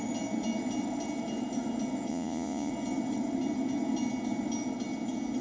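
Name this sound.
train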